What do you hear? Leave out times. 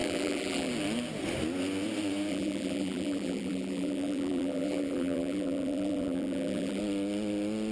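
A KTM MX2 motocross bike at race pace, heard from the rider's helmet.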